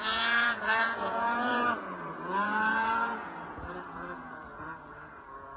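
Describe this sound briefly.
Ski-Doo 850 two-stroke snowmobile engine running at high revs, its pitch wavering in several throttle surges.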